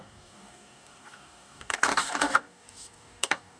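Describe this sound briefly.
Wooden cabinet drawers being slid out and pushed back in, wood scraping and knocking on wood in four or five short clattering bursts.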